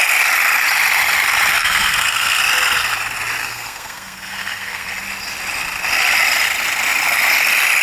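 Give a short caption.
Small electric motors of a Feng Niu FN668 toy flying car/quadcopter giving a thin, high whine.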